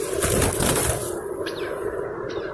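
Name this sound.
bird wings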